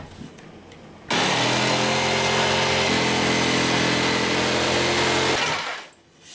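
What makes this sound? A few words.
jigsaw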